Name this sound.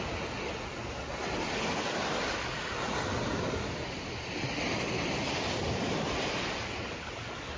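ocean waves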